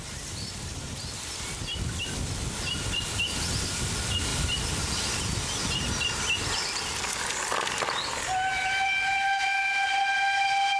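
Steam locomotive drawing near with a growing rumble, then sounding its steam whistle in one long steady blast over the last few seconds.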